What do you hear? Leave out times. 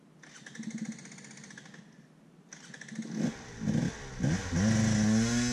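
KTM 300 two-stroke dirt bike climbing a steep trail.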